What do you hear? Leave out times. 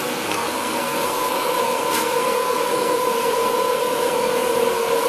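Steady mechanical hum with a constant whine, slowly growing a little louder.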